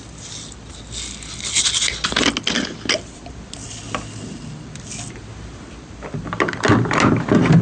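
Small sprinkles shaken out of a plastic bottle and pattering into a glass baking dish, in two bursts of quick rattling ticks, a second or so in and again near the end.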